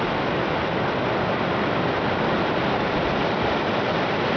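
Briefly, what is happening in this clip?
Ocean surf rushing steadily on the shore, a continuous even roar of water.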